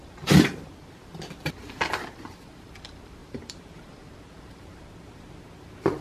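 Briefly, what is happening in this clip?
Cardboard delivery box being opened.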